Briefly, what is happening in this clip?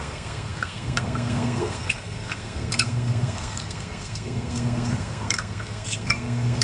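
Light metallic clicks and taps from a butane cartridge being handled against the round canister holder of a portable card-type gas stove.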